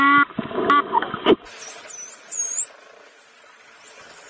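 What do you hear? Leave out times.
Dolphins whistling and squeaking.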